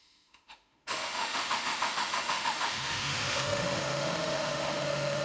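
Two faint clicks, then the 2021 Infiniti Q50's V6 cranks on the starter with an even pulsing, about five beats a second, for almost two seconds before it fires, rises in pitch and settles into a steady running note. The long crank before it catches is the hard start that goes with its P0335 crankshaft position sensor code.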